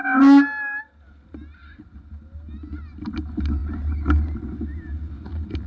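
A loud honk from a bicycle horn, lasting under a second with a slight upward bend at the end. Then the low rumble and scattered rattles of the bike riding on, with wind on the microphone.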